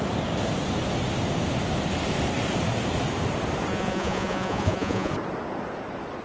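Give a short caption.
Heavy ocean swell breaking over volcanic rocks: the steady noise of crashing surf and churning foam.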